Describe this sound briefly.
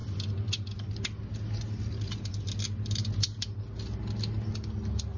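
Corrugated plastic split wire loom being handled and worked over engine harness wires: irregular crinkling, clicks and scrapes, over a steady low hum.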